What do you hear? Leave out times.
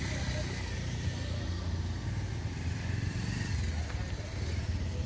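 Road traffic: a motor vehicle engine running close by on the road, with a steady low rumble.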